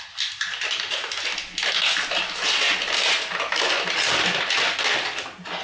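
Brown paper wrapping being torn open and crumpled by hand: a run of crinkling rips and rustles, several a second.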